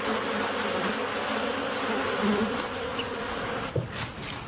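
A swarm of honeybees buzzing in a dense, steady drone as they defend their hive against a raiding honey badger; the buzzing thins out about four seconds in.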